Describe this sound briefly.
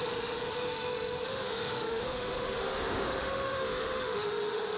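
Small racing quadcopter's brushless motors (RCTimer 2300kV, 5x4 props) running at flight throttle, heard close up from the onboard camera: a steady high motor-and-prop whine over a hiss of wind and prop wash.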